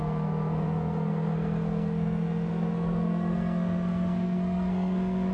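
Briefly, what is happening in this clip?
In-car sound of a Toyota Yaris's 1.5-litre 1NZ-FE four-cylinder engine held at high revs on track, with a steady engine note that creeps up slowly.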